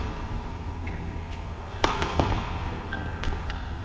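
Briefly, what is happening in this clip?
Badminton rally.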